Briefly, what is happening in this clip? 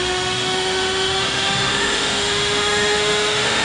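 Water tanker truck's pump and water cannon spraying a jet of water: a loud, steady rushing hiss over a low hum, with a tone that rises slowly in pitch.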